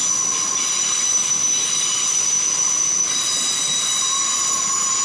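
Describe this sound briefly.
Train wheels squealing on the rails: a low running rumble.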